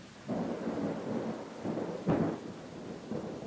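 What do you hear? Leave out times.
Steady rain with a rolling rumble of thunder.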